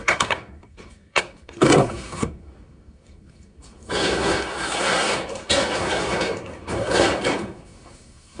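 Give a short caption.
Handling noise among workshop shelves.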